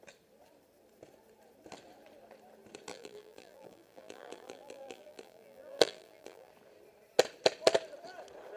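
Paintball marker shots: one sharp crack about five and a half seconds in, then three quick cracks about a second later. Faint shouting voices carry on underneath.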